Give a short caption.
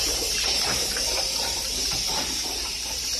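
Rotary child-resistant cap assembly and wadding machine running: a steady high hiss under rapid, irregular clicking of caps and tooling.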